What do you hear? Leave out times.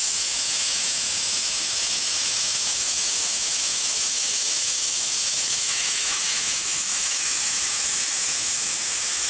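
Plasma torch of a portable CNC plasma cutting machine cutting through sheet metal: a loud, steady high hiss of the arc and its gas jet.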